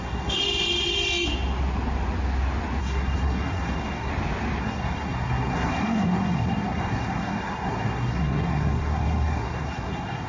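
A vehicle horn sounds once, a steady tone lasting about a second, shortly after the start. Then a steady low traffic rumble from the street.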